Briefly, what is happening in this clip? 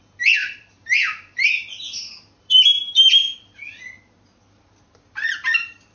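Oriental magpie-robin singing.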